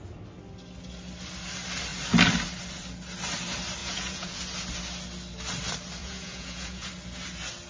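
Raw shrimp emptied from a plastic bag into a plastic colander in a stainless steel sink: a rustling hiss with a loud knock about two seconds in and a couple of lighter knocks near six seconds.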